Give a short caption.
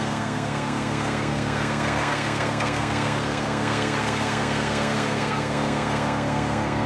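Large wood chipper driven by a Fendt 936 tractor, its engine running steadily under load while the chipper chews through brush and branches fed in by a crane grapple.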